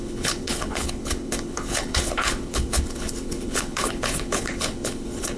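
Tarot deck being shuffled by hand: irregular soft card flicks and taps, over a faint steady hum.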